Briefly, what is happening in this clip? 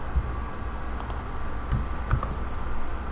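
Computer keyboard keys typed in short, irregular runs of clicks as a formula is entered, over a steady low hum and a faint steady high tone.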